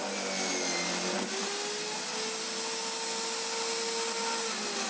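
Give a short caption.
Corded electric hand drill in a drill-press stand, running with a steady whine.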